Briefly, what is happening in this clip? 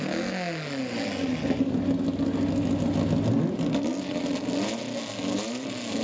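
A VW Beetle drag car's air-cooled flat-four engine running and being revved over and over, the pitch climbing and falling many times.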